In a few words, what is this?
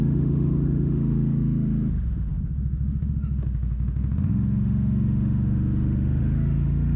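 ATV engine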